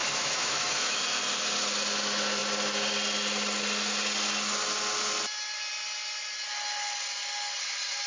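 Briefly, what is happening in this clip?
Belt grinder running with a forged O1 tool-steel blade pressed against the abrasive belt, grinding steel.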